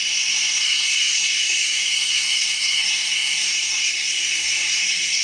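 Steady high hiss with a faint low hum underneath. It runs on unchanged with no clear events, only a few faint ticks.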